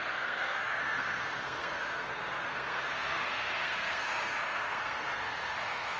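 Boeing 747-400F freighter on final approach, its four jet engines running with a steady rushing whine, gear down, passing toward the listener and growing a little louder near the end.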